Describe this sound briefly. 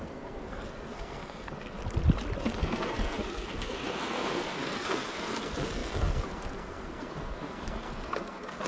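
Sea waves washing and splashing against the base of a rocky shore, with a few louder low surges.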